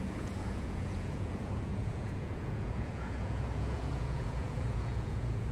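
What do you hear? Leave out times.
Wind on a phone's microphone: a steady low rumble and rush.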